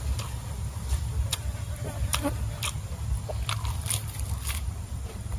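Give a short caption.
Fresh leafy greens being torn and handled, giving scattered crisp snaps and crackles.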